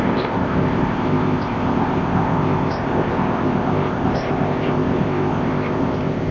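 Steady low rumble and hiss of a large wood-chip carrier passing, with a few short high chirps over it about once a second.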